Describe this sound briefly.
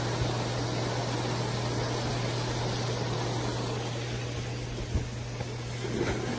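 Hot tub jets running.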